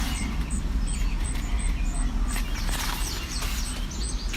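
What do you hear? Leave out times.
Pages of a paperback book rustling as they are flipped, over steady outdoor background noise.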